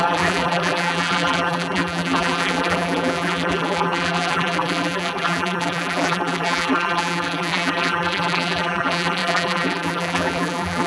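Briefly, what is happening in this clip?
Piggyback (trailer-on-flatcar) freight train rolling past: a steady rumble of steel wheels on rail, with scattered clicks from the wheels.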